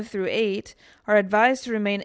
Speech > Solo speech
“Emergency Broadcast: Zone Alert” (radio emergency / dystopian / analog horror)
A chilling public safety announcement that hints at something unseen and terrifying—great for horror soundscapes, ARGs, or narrative tension.